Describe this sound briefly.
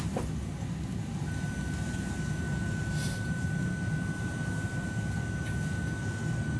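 Tatra T3 tram heard from inside the passenger saloon while running: a steady low rumble of wheels on rails throughout.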